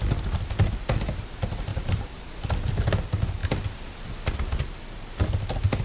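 Typing on a computer keyboard: a run of short, irregularly spaced keystrokes.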